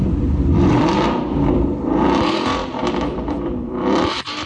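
Ford Mustang's valvetronic exhaust with the valve open, the engine revved in a few sharp blips that rise and fall, the loudest about a second in.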